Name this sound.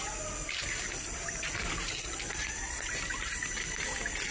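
insects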